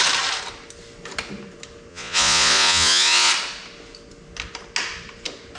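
Cordless drill running in two short spells of about a second each, backing out the bolts of the engine side cover on a Honda ATC 185S three-wheeler. The second run rises in pitch. Small clicks of metal follow.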